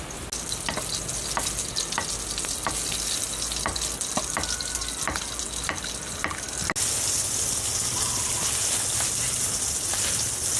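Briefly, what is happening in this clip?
Kitchen knife chopping shallots and green onions on a thick wooden chopping board. A few spaced knocks come first.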